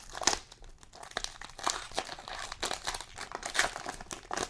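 Foil wrapper of a 2019-20 SP Authentic hockey card pack being torn open and peeled back by hand: irregular crinkling and crackling of the foil.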